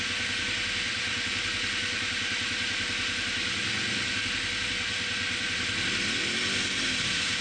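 ATV engines running steadily, with the quad in the mud rut revving up and back down once about two-thirds of the way through.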